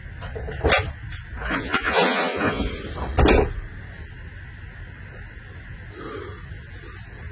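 Handling noises at a work table: a short sharp knock, a stretch of rustling, then a louder brief knock or clatter a little past the middle, as fabric pieces and tools are moved and set down.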